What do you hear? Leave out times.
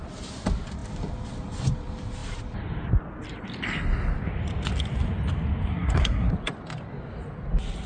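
Handling noises inside a parked car: scattered clicks, knocks and rustling as clothes and gear are moved about.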